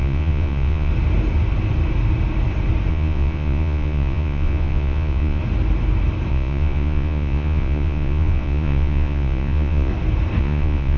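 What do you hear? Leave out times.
Steady low rumble inside the driver's cab of an NS VIRM double-deck electric train running along the track, with faint steady humming tones above it.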